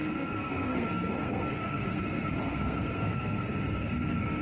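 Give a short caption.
Busan Metro Line 1 subway train running through the tunnel, heard from inside the car.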